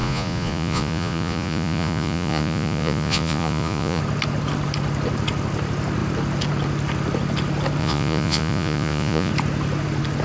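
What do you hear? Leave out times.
Close-up eating sounds: wet mouth clicks and chewing.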